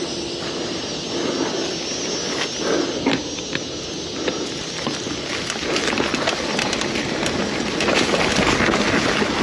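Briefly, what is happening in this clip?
Mountain bike rolling along a dry forest singletrack, heard from its handlebar: the knobby tyres crackle and crunch over leaf litter, bark and twigs, with rattles from the bike.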